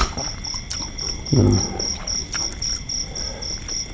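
Crickets chirping in an even, rapid pulse of about three high chirps a second. Over it come close eating sounds: a sharp click just after the start, a few softer ticks, and a brief low hum about one and a half seconds in.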